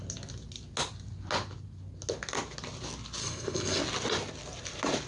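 A cardboard shipping box being opened by hand after its tape is slit with a screwdriver: tape and cardboard tearing and crinkling, with several sharp snaps.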